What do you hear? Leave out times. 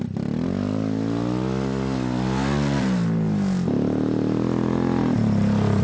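Old Honda three-wheeler's engine running as it is ridden over dirt.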